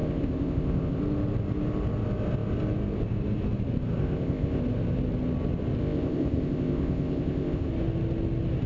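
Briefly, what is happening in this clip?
Nissan GT-R's twin-turbo V6 heard from inside the car, pulling hard through the gears on a long straight.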